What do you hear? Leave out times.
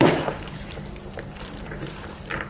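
Metal spoon stirring and tossing shredded carrot in a plastic mixing bowl: a soft moist rustle broken by about a dozen irregular sharp knocks of the spoon against the bowl.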